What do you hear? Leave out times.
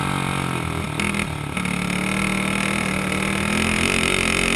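Dirt kart engine heard from on board, revving up and down with the throttle.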